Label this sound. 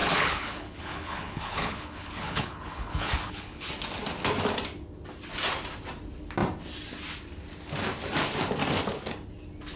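bread loaves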